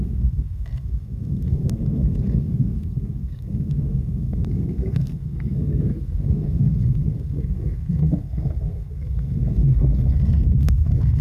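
Muffled rumble of moving water heard by an underwater camera, swelling and ebbing, with a few faint clicks scattered through it.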